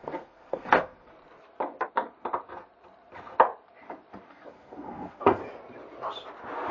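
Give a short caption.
Scattered wooden knocks, taps and clatters as a wooden board and hand tools are handled on a wooden workbench.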